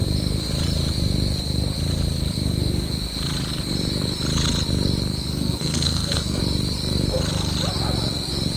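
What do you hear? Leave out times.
Domestic cat purring close up: a low rumble that pulses in even cycles, going on steadily.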